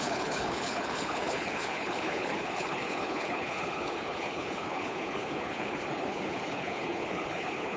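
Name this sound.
steam train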